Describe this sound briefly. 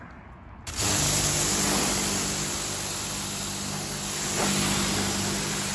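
AVA P80 electric pressure washer running, its pump motor humming steadily while the water jet hisses against the vehicle's panels, rinsing off snow foam.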